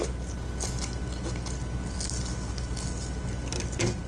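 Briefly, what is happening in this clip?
Close-miked eating sounds: biting and chewing raw napa cabbage leaves and fried rice.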